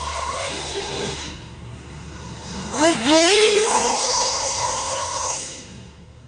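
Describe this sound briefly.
Traxxas T-Maxx 3.3 nitro two-stroke engine revving in bursts as the truck drives.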